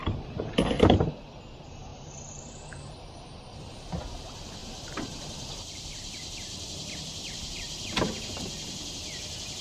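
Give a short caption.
Natural ambience of a wooded river.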